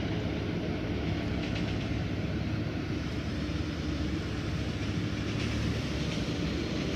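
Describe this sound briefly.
Diesel engine of a tracked excavator running steadily: a loud, continuous low drone with a constant pitch.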